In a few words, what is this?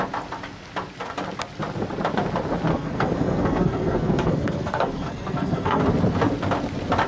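thunder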